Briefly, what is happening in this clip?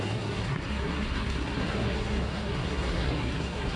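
Rental go-kart engine running on track, heard up close with heavy wind and road rush; its low note holds steady and shifts a few times.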